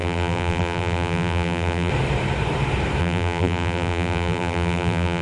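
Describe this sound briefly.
Steady low hum and hiss of background noise.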